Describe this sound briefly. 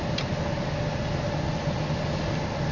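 Steady hum of an idling car, heard from inside the cabin, with a couple of faint clicks.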